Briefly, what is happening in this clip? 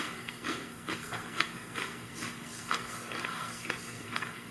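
A person biting into a crisp superhot chili pepper pod and chewing it.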